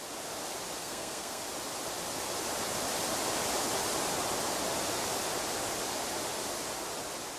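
Steady rushing noise with no tone in it, fading in at the start, swelling to its loudest about halfway through and easing off slightly near the end.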